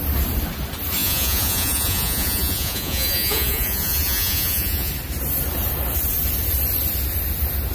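Freight cars rolling past: a steady rumble of steel wheels on rail, with a brief high wheel squeal about three seconds in.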